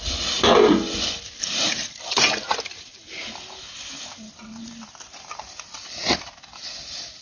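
A plastic bag rustling loudly twice, with a pan of food stirred and sizzling over an open fire; a sharp click about six seconds in.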